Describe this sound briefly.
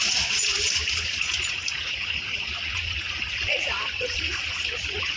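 Small, shallow stream trickling over stones.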